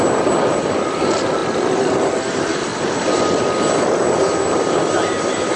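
Boeing CH-47 Chinook's twin turbine engines and tandem rotors running: a loud, steady noise with a faint steady whine above it.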